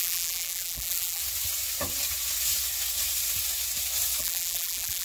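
Bluegill fillets sizzling steadily in a frying pan, with a couple of light clicks about a half and one and a half seconds in as they are turned.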